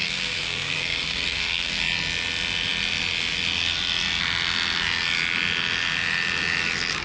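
Heiniger electric animal clipper running steadily with a high motor whine as it shaves a dog's matted coat, then switched off abruptly near the end.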